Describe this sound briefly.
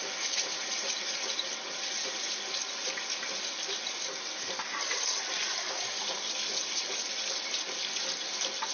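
Kitchen tap running into a bowl while split chickpeas are swished and rinsed by hand.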